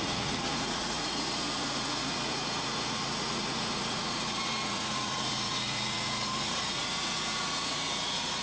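Wood-Mizer LT35 bandsaw sawmill's gasoline engine running steadily, with a thin steady whine over it.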